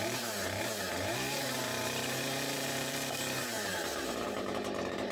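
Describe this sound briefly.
Husqvarna 572 XP two-stroke chainsaw.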